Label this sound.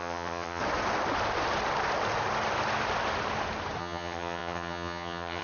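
ocean waves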